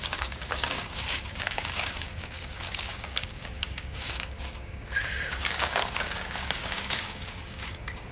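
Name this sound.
banknotes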